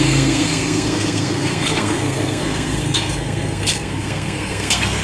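Charcoal spit-roasting rig with chain-driven rotating spits: a steady low mechanical hum, with a few sharp pops scattered at irregular moments from the hot charcoal and the fat dripping onto it.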